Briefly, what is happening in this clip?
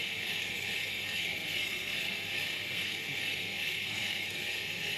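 Steady, even whirring of running machinery, mostly a high buzz with a faint steady tone underneath.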